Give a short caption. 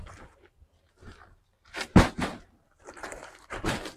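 Plastic-wrapped bales of pine shavings being carried and set down on a dirt floor: several short thuds and crinkles of the plastic wrapping.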